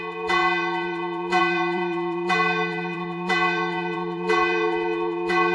Rue de l'Abbé Fleury, Saint-Victor-de-Buthon, France - St-Victor de Buthon - Église St-Victor et St-Gilles
St-Victor de Buthon (Eure-et-Loir)
Église St-Victor et St-Gilles
L'Angélus - Tintement
Prise de son : JF CAVRO